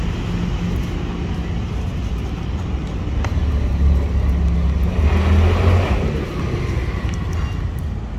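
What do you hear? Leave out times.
Low rumble of a passing motor vehicle.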